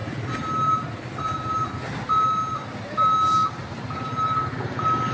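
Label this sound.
reversing alarm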